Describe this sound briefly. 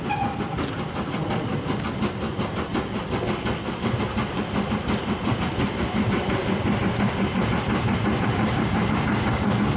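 Steam locomotive, plausibly Southern U class 2-6-0 no. 1638, approaching with its exhaust beating in a rapid rhythm that grows steadily louder.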